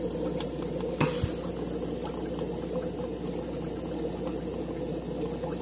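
Water in a fish tank bubbling steadily over a low hum, with a brief knock about a second in.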